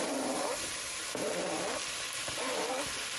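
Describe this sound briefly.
Diced red bell pepper scraped off a cutting board with a knife into a hot pan of onions frying in oil: a steady sizzle under rough scraping, with several sharp knocks of knife or board against the pan.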